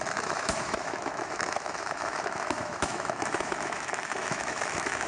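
Neighbourhood fireworks and firecrackers going off all at once: a dense, continuous crackle with several sharper, louder bangs standing out of it.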